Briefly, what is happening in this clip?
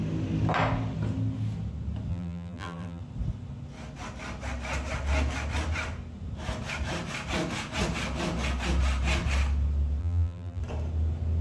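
Hand backsaw cutting into a wooden rail in fast, even strokes, in two runs with a short pause between, sawing the sides of a notch for a joint. Before the sawing there is some scraping and a sharp knock, and another knock comes after it.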